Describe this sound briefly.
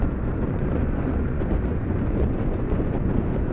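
Steady wind rush on the microphone of a moving motorcycle, with the engine and road noise running underneath.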